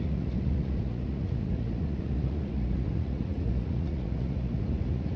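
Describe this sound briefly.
Steady interior noise of an Airbus A330 on final approach: a constant low rumble of airflow and engines, with no distinct events.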